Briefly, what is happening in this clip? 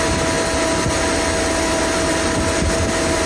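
Inside the cabin of a cruising air-conditioned bus.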